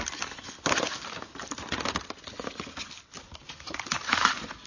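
Plastic packaging crinkling and crackling in uneven spells, with small clicks, as a small gift box with a clear plastic window and insert is handled and opened, loudest about half a second in and again near the end.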